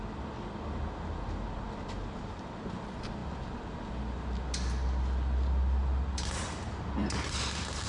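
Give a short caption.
Electric arc welding on galvanized steel. A few short crackles come as the arc is struck.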